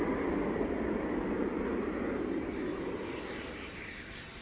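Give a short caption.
Eurofighter Typhoon's twin Eurojet EJ200 turbofans.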